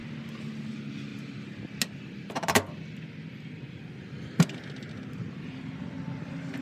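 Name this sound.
smoker door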